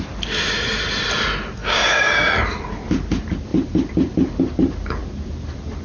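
A person sipping a hot drink: two slurping sips, the second louder, then a quick run of about eight short, low sounds, about four a second.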